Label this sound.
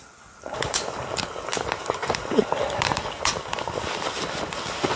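wood fire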